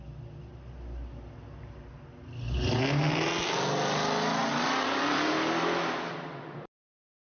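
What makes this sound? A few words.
car engine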